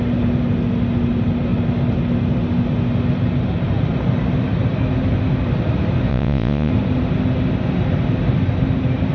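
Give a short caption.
Jet airliner cabin noise on final approach: the steady sound of the turbofan engines and rushing air, with a steady hum.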